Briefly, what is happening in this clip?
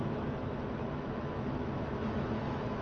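F-16 fighter in aerobatic flight, heard inside the cockpit: a steady, loud rush of jet engine and airflow noise.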